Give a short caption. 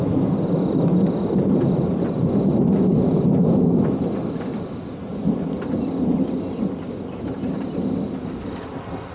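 Thunder.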